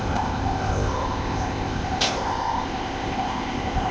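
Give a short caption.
Interior noise of a Nagoya Municipal Subway Higashiyama Line train.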